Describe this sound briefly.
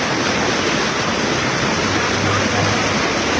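Flash-flood water rushing fast down a flooded street: a steady, even rush of moving water.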